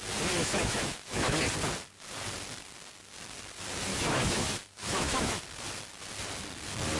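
FM receiver tuned to 87.8 MHz giving loud static hiss, with a weak distant signal fading in and out under it. There are sharp drop-outs every second or so. This is typical of marginal long-distance sporadic-E reception.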